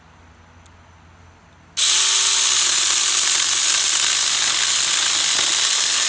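Saker 4-inch cordless 20-volt mini electric chainsaw switched on suddenly about one and a half seconds in and running steadily as it cuts through a branch about 2.5 inches thick.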